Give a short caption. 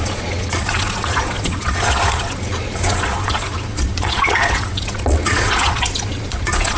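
Raw chicken wings being squished and tossed by hand in a wet marinade in a stainless steel bowl: irregular squelching and sloshing.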